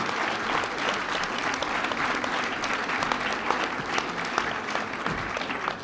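Audience applauding: a roomful of hands clapping steadily, stopping near the end.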